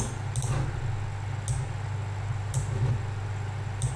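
A few sharp computer mouse and keyboard clicks, spaced about a second apart, while windows are switched and text is copied. Under them runs the steady low hum of a fan, with the microphone sitting on the desk.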